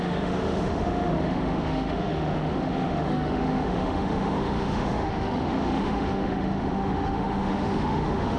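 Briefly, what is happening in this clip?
Go-kart engine running hard while lapping a track.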